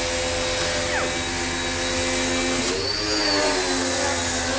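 High-pressure washer spraying, its motor running with a steady hum over a hiss. About halfway through the pitch sags for a moment and then comes back up.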